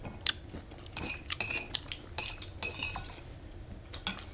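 Cutlery clinking and tapping against dishes: a scattering of small clicks, with a few brief ringing clinks about one and two and a half seconds in.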